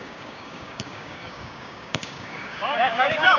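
Football kicked on artificial turf, two sharp strikes of the ball about a second and two seconds in, then players shouting loudly on the pitch from about three seconds in.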